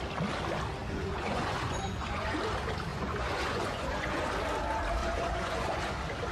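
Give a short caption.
Heavy rain and water splashing in a flooded street.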